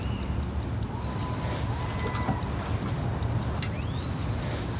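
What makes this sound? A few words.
clock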